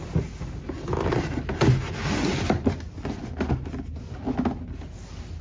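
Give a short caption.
Cardboard shoebox and its wrapping paper being handled: scattered knocks and clicks with stretches of paper rustling as sneakers are pushed into the box and the lid is closed.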